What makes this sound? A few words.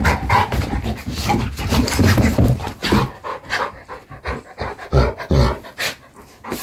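dog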